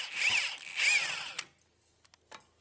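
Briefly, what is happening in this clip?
Cut-off tool cutting through a seized tie rod jam nut.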